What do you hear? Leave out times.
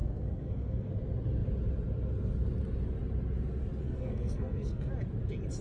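Steady low rumble of road and engine noise inside a moving car.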